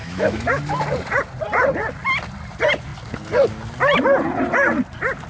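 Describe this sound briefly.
Catahoula cattle dogs barking repeatedly while working cattle.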